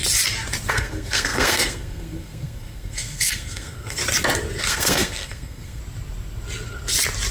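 Packaging being handled during an unboxing: several brief rustles and crinkles, one after another, over a low background hum.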